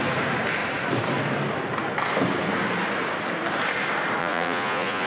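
Ice hockey game in a rink: steady noise of skating play and the arena, with one sharp knock about one and a half seconds in.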